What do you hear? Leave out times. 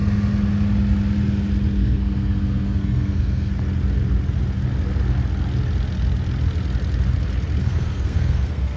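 Aircraft tow tractor's engine running as it pulls a vintage fighter along the taxiway, its note fading as it moves away, over a steady low rumble.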